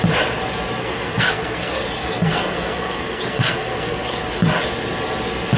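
A person exercising, breathing out sharply in a steady rhythm of about one exhale a second with each twist of the bicycle crunches.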